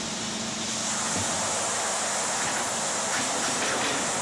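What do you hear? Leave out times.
Industrial panel sanding machine running: a loud, steady rushing noise with a steady low hum underneath.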